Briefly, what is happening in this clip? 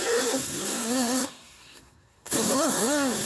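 Pneumatic right-angle die grinder spinning a twisted-wire cup brush against the car's underside, scrubbing off rust and loose undercoating. Its whine wavers in pitch as the brush is pressed in and eased off, over a steady hiss.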